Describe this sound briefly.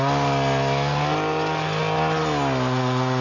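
Two-stroke engine of an Eskimo gas ice auger running at full throttle while drilling through lake ice.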